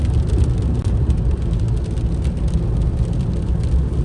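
Cabin noise of a 2019 Toyota Corolla GLi 1.3 driving on a wet motorway: a steady low engine drone over tyre and road hiss, with light scattered tapping of raindrops on the windscreen.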